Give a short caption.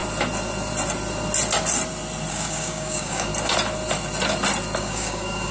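JCB 3DX backhoe loader's diesel engine running steadily as the backhoe digs, with scattered sharp knocks and scrapes of the bucket against stony soil.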